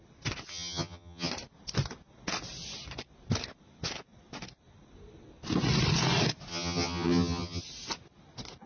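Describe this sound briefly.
Handling of packaging: a cardboard box opened and plastic-wrapped packs of facial tissues rustling, scraping and set down, with many small knocks and clicks. There are three longer tearing, scraping stretches.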